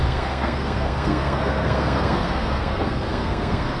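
Steady wind rumble on the microphone over water moving below the pier, the low rumble easing a little after about two seconds.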